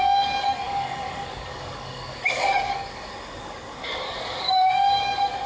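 Locomotive whistle sounding: a long blast right at the start, a sudden sharp sound with a short toot about two seconds in, and another long blast about four and a half seconds in.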